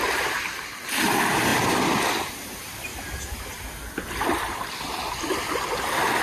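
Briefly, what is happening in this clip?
Small waves lapping and washing onto a sandy beach, rising and falling.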